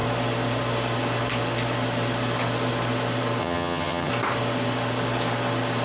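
Plastic binder pages and a sleeved trading card being handled: a few light clicks and ticks, the sharpest about four and a half seconds in, over a steady electrical hum.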